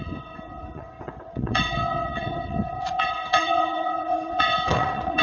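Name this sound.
church bell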